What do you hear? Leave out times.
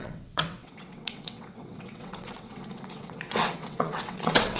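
A ladle stirring thick sweet pongal in a pressure cooker pot.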